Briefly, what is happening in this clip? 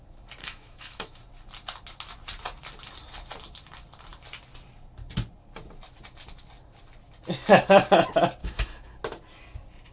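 Handling noise as a rigid black trading-card hobby box is opened: scattered light taps, scrapes and rustles of the box and its hinged lid.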